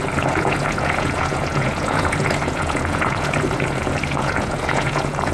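Pot of vegetable soup simmering: faint bubbling with small, irregular pops.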